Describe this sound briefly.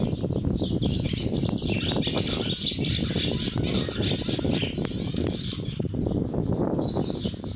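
A flock of barn swallows twittering, many overlapping chirps and warbles with hardly a pause, over a steady low rumble.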